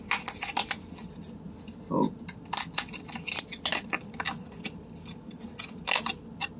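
Card-stock tabs of a pull-tab lottery ticket being peeled open by fingers: irregular short, sharp snaps and crackles of tearing paper, the loudest about six seconds in.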